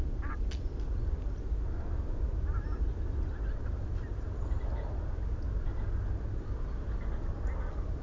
Green Ln, Malton, UK - pink-footed geese ...
pink-footed geese ... parabolic ... birds flying north-west ... whiffle turn right ... lose height rapidly ... immediately return to level flight ... continue overhead and heading north-west ... wing beats can be heard ... bird calls from ... wren ... pied wagtail ... crow ... dunnock ... chaffinch ... blackbird ... pheasant ... yellowhammer ...
Yorkshire and the Humber, England, United Kingdom, 18 November 2019